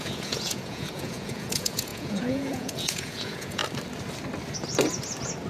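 Sharp cracks of dry twigs at a small open wood fire, over a faint outdoor background. The loudest crack comes about three seconds in and another near the end, with a few fainter ticks.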